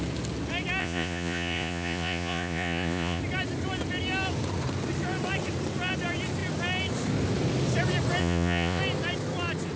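Dirt super late model race cars' V8 engines running loud as the cars pass on the track, the rumble swelling a little near the end, with a man's voice talking over it.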